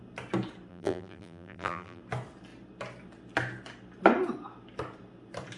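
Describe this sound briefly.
Metal spoon clinking and scraping against a glass mixing bowl as a thick, creamy fruit salad is stirred.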